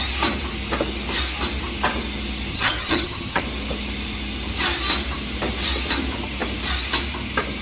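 Lignum Ideal manual wood block cutting machine running with a steady hum, with sharp knocks and clacks coming irregularly, one to three a second, as a plank is fed through it.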